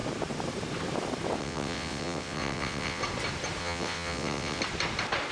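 Heavy demolition machinery working on a bridge: a deep engine rumble, joined from about two and a half seconds in by rapid, uneven metallic clanking and a high squeal of metal.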